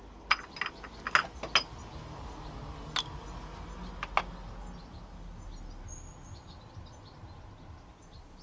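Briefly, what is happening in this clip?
Small hard orgonite pieces, resin with metal shavings cast in aluminium bottle caps, clicking and clinking as they are handled and set down in a metal tray, in sharp separate taps.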